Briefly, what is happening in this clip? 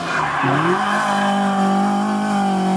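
Rally car engine driven hard, its pitch climbing and dropping again and again through gear changes and lifts.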